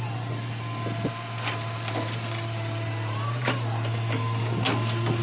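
Crawler excavator's diesel engine running steadily with a hydraulic whine that glides up and down as the arm moves. The steel bucket digs into stony soil with about five sharp knocks and scrapes.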